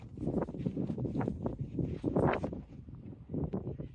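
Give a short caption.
Footsteps on packed sand with handling noise from a handheld camera, as an irregular series of soft steps and rustles.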